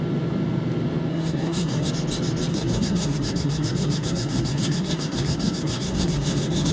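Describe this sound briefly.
Steel knife blade scraped back and forth on a wet 1200-grit whetstone.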